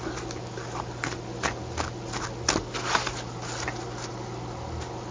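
A deck of cards being shuffled by gloved hands: irregular soft clicks and flicks of the cards against each other, over a low steady hum.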